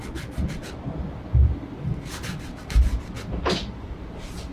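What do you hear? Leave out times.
Flat paintbrush stroking water-soluble oil paint onto a textured canvas.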